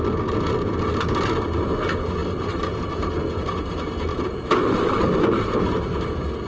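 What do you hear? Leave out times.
A tram running on its track, heard from the driver's cab: a steady rumble of wheels on rails and running gear, with scattered clicks.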